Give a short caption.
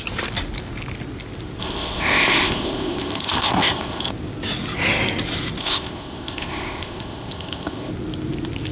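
Close-miked eating of chocolate layer cake studded with M&M's candies: irregular crunching of the candy shells and soft chewing.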